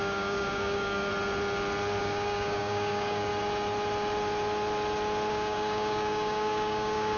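Honda CBR1000RR sportbike's inline-four engine running hard at high revs in sixth gear, its pitch creeping slowly upward as the bike accelerates at high speed. Steady wind rush comes over the helmet.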